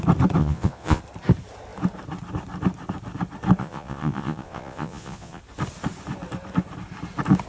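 Handling noise of a phone held right against hair and skin: irregular scratchy rubs and soft knocks at the microphone.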